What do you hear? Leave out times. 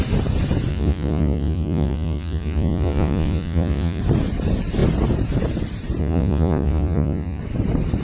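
Wind buffeting the microphone of a phone.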